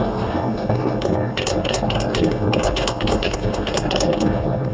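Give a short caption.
Backgammon dice shaken in a dice cup and rolled onto the board.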